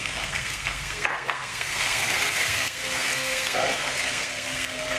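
Small dried anchovies sizzling steadily in hot oil in a wok.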